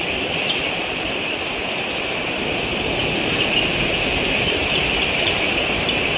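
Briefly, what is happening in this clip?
Sea surf washing steadily over a rocky shore.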